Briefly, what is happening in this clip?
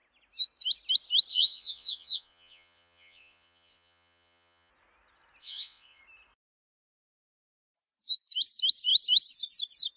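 Double-collared seedeater (coleiro) singing.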